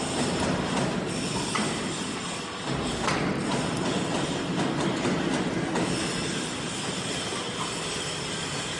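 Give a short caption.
Concertina razor wire mesh welding machine running, a steady mechanical noise with a few sharp clicks.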